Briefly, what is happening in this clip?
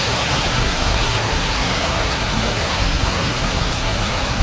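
Steady hiss of storm weather.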